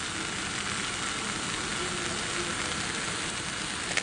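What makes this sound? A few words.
rain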